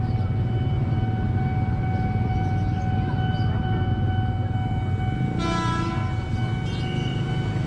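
Level-crossing warning alarm sounding steadily over a low rumble of traffic. About five and a half seconds in, an approaching KRL electric commuter train sounds its horn once, briefly.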